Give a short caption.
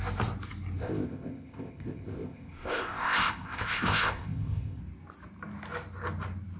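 Cardboard packaging and a black plastic folding phone screen magnifier being handled with rubber-gloved hands.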